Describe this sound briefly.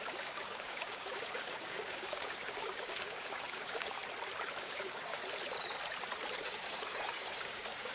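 Mountain stream rushing steadily over rocks in small cascades.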